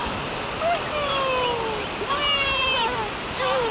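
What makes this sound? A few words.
toddler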